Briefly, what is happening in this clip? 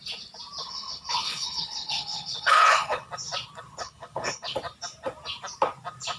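Chickens clucking.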